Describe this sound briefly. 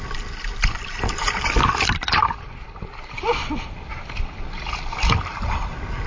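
Sea water sloshing and lapping around a camera held at the surface, broken by several loud splashes.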